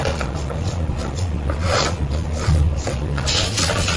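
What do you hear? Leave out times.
Sheet of paper being folded and creased by hand: faint, irregular crinkles and rustles.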